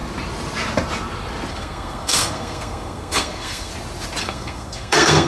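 Scattered light knocks and clicks of metal radio mounting brackets being handled on a workbench, with a louder clatter near the end.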